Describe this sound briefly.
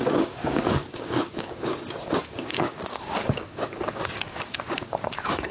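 Close-miked biting and chewing of soft, powdery ice dusted with matcha powder.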